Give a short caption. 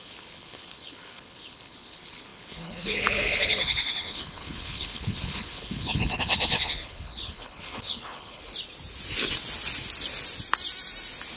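Goats bleating, about four separate bleats spread through the stretch, over a low rumble.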